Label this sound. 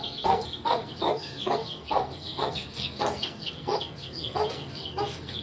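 chicken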